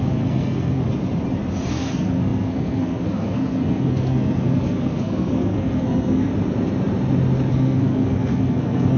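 Steady low machine hum with an even rush of air, typical of grocery-store refrigerated display cases and ventilation. The hum fades and returns a few times, and there is a short hiss about one and a half seconds in.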